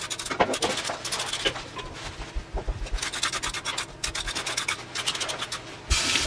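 Vegetable peeler scraping down a raw carrot in quick, repeated strokes.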